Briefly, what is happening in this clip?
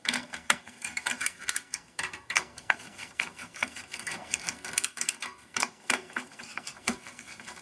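Irregular clicks, ticks and small metal scrapes of a screwdriver loosening the screws of a CPU heatsink and fan and handling the heatsink inside a desktop PC's steel case.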